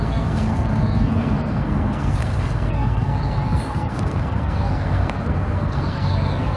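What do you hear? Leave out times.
Outdoor ambience: small birds chirping faintly over a steady low rumble.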